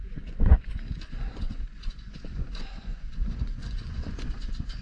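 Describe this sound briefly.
Skis sliding and scraping over packed snow on a downhill run, with wind rumbling on the microphone.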